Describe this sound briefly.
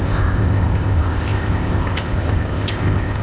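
Car engine idling steadily, with a cow eating a roti at the open car window.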